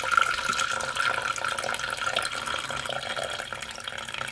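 Hot water pouring in a steady stream from the strainer lid of a Nissin Gigamax instant noodle container into a glass measuring cup, as the noodles are drained.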